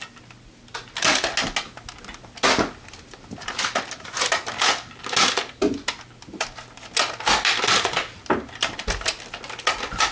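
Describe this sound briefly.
Toy foam-dart blasters clacking as they are primed and fired, in several bursts of rapid clicks with short pauses between.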